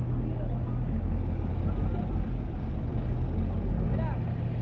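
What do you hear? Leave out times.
A pickup truck's engine running steadily under throttle while its rear wheels spin on the wet boat ramp, trying to pull an empty trailer that is stuck on something and getting no traction.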